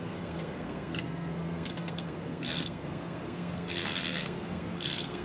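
Fishing reel being wound in several short spells, its gears turning with a fine ratcheting click, taking up the slack line after the cast so the lead stays in direct contact.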